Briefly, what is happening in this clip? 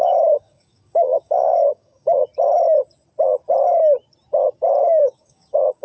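Spotted dove cooing.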